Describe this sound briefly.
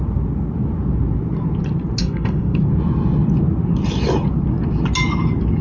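Chewing and biting on instant noodles and boiled eggs, with a metal spoon clicking and scraping against the bowl.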